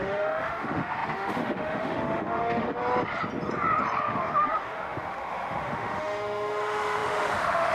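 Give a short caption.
Cars at speed on a track course, their engines revving up through the gears: the pitch climbs, drops back at each shift and climbs again.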